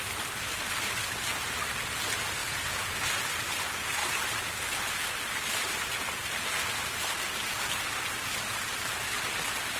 Norrmalm, Stockholm, Suecia - Maskrosbollen fontän
So de l'aigua a la font.
Sound of the water in the fountain.
Sonido de agua en la fuente.